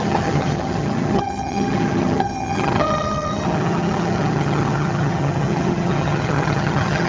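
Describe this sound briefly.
The English Electric 12CSVT V12 diesel engine of Class 37 locomotive 37254 running steadily under power. A high whistle.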